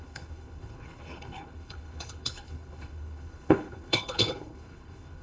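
Metal knife and fork clinking and scraping on a plate while cutting a slice from a small pizza: a few light clinks, then three louder ones close together about four seconds in.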